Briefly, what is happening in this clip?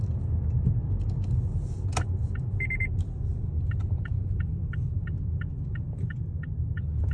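Car interior road noise: a steady low rumble from the moving car, with a few sharp clicks.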